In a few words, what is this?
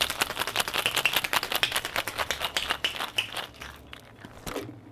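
cocktail shaker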